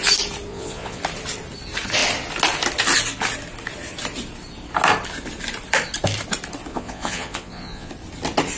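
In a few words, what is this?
paper packaging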